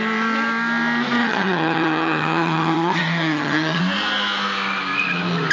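An Autobianchi A112's small four-cylinder engine run hard round a tight circuit. Its pitch holds high, drops about a second in as the driver lifts and shifts, then dips and climbs again as the car passes close by.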